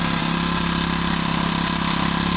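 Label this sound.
stationary engine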